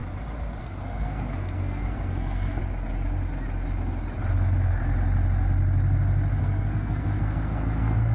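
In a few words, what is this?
truck engine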